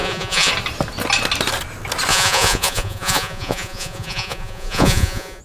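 Rusty chain-link fence and metal rail rattling and clinking as a man climbs over it, with a loud thump about four and a half seconds in.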